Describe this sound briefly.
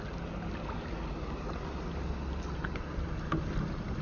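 Steady wind noise and water lapping at a small fishing boat, broken by a few light clicks and knocks.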